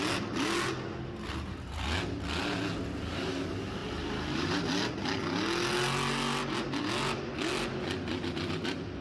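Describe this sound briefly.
El Toro Loco monster truck's supercharged V8 revving hard as the truck drives and turns on the dirt, its pitch rising and falling over and over.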